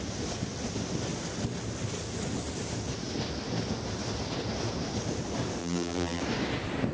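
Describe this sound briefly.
A ship's bow breaking through thin ice up to about 15 cm thick: a steady, dense rushing and grinding noise of ice against the hull.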